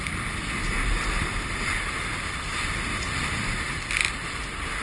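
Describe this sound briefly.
Water rushing steadily along the hulls of a Hobie catamaran under sail, with gusts of wind buffeting the microphone. Now and then there is a short sharp slap.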